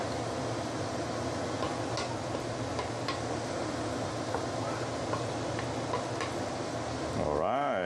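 Noodles, prawns and cabbage in a soy broth sizzling and bubbling in a stainless-steel frying pan while a wooden spatula stirs them, with light scrapes and taps on the pan. Near the end comes a brief, louder pitched sound that rises and then falls.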